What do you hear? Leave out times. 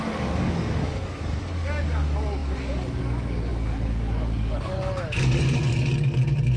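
A car engine running.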